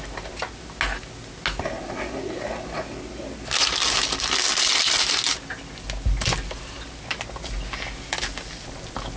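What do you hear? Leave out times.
Kitchen handling sounds while cooking: scattered light clicks and knocks.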